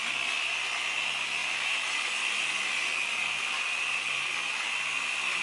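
Handheld electric polisher running steadily with a soft foam pad on car paint, spreading a silica-based nano glass coating: a steady whine over a low hum.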